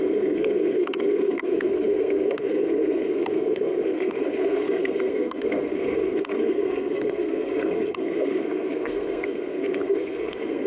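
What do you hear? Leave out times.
Steady rush of rain and river water around a small fishing boat, with scattered sharp ticks of raindrops.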